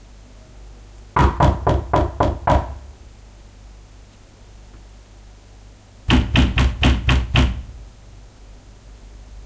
Knock Door
closed, door, hit, knock, knocking, wood